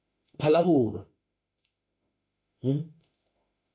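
A man's short vocal sounds with no clear words, a longer one about half a second in and a brief one near the end, with silence between. A sharp click at the very end as an aluminium drink can is set down on the table.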